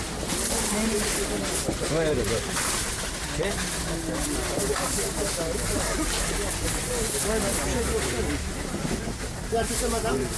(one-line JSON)
{"title": "Neukölln, Berlin, Deutschland - bags and money", "date": "2010-10-12 13:29:00", "description": "plastic bags and money at maybachufer market", "latitude": "52.50", "longitude": "13.42", "altitude": "39", "timezone": "Europe/Berlin"}